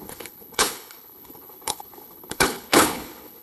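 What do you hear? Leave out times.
Plastic trim tool prying and scraping under a truck's roof marker light that is stuck fast on its gasket adhesive: irregular clicks and knocks of plastic on plastic and metal.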